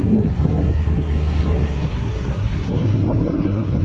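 EMD GT22 diesel-electric locomotive approaching slowly at the head of a long freight train of empty cement wagons, its two-stroke diesel engine making a steady low rumble.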